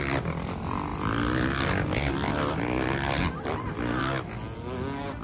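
Motocross dirt bike engines revving hard, their pitch rising and falling as riders take off from a ramp, with the sound changing abruptly several times.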